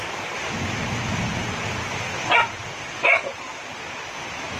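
Heavy rain falling steadily on standing floodwater. Near the middle come two short, loud animal calls less than a second apart.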